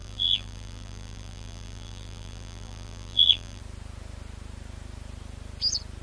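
Three short, sharp bird calls a few seconds apart, the last one higher in pitch, over faint steady background noise.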